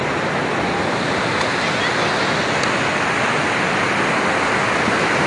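Surf from strong, high waves breaking on an open-ocean beach: a steady, continuous rushing noise.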